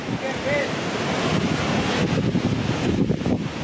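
Wind buffeting the microphone in irregular gusts over a steady rushing noise.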